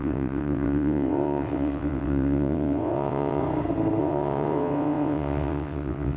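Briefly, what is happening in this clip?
Benelli TNT 600i's inline-four engine on its stock exhaust, idling steadily.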